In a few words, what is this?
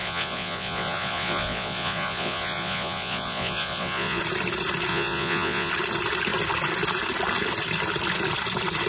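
pouring water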